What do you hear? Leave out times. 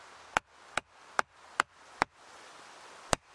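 Axe chopping wood.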